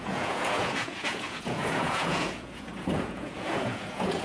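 A heavy cardboard box holding a portable table saw scraping and sliding across a pickup truck bed as it is hauled out, in several uneven pulls, with hard effortful breathing and a few knocks near the end.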